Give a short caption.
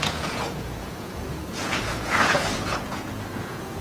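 Flour being scooped with a drinking glass and poured into a glass mixing bowl, heard as several short, soft rustling bursts with a couple of light clicks of glass between them.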